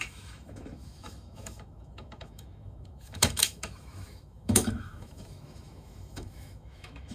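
Sharp clicks from a hand wire-stripping tool and the handling of twin-and-earth cable cores: two or three clicks about three seconds in and another about a second later, with faint rustling and small ticks between.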